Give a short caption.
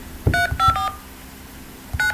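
Telephone keypad touch-tones (DTMF) as a phone number is keyed in at an automated system's prompt. Nine short beeps come in three quick groups of three, each with a soft tap of the key press.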